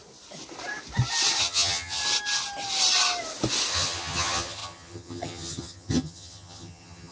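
Hands squeezing and scraping bread dough in a large metal basin: soft, irregular rubbing and scraping. About half a second in, a rooster crows faintly in one long call that falls at its end.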